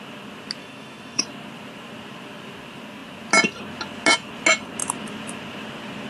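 Spoon clinking against a glass dish while eating: a couple of faint taps, then three sharp clinks in quick succession a little past the middle.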